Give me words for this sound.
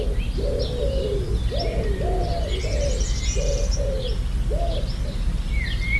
Soundscapes > Urban
20250609-09h42 Albi Cimetière de la Madeleine OKM1
Subject : A binaural recording of Madeleine's cemetery. Facing east (not even perpendicular to the path, just est) Date YMD : 2025 06 09 (Monday) 09h42 Location : Pratgraussal Albi 81000 Tarn Occitanie France. Outdoors Hardware : Tascam FR-AV2, Soundman OKM1 Binaural in ear microphones. Weather : Clear sky 24°c ish, little to no wind. Processing : Trimmed in Audacity. Probably a 40hz 12db per octave HPF applied. (Check metadata) Notes : That day, there was a triathlon going on.
Tarn, OKM-1, Occitanie, monday, In-ear-microphones, City